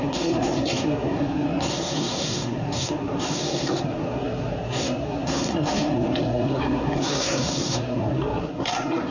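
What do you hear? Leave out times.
Aerosol can of Liquid Wrench penetrating oil sprayed in several short hissing bursts onto exhaust manifold heat-shield bolts.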